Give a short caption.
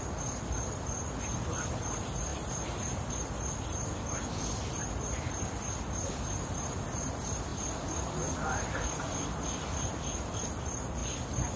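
A cricket trilling: a high-pitched chirp repeated in rapid, even pulses that never stops, over a soft background hiss.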